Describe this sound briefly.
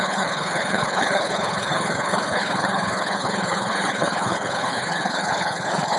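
1948 Baird Beaver garden tractor's small single-cylinder air-cooled engine idling steadily.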